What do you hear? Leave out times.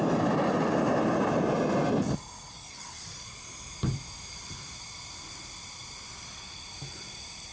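Handheld propane torch running with a steady roar, heating a battery cable terminal lug for soldering.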